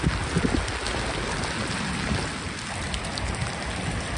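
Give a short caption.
Steady rain falling on open lake water: an even hiss with occasional ticks of single drops, over a low wind rumble on the microphone.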